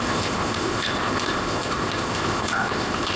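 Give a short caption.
Scattered light clicks and scrapes of stiff electrical wires and a plastic dimmer switch body being pushed by hand into a wall electrical box.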